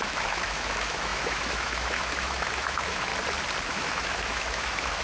Śródmieście Północne, Warszawa - Fontanna Palac Mlodziezy
Fontanna Palac Mlodziezy w Pałac Kultury i Nauki, Warszawa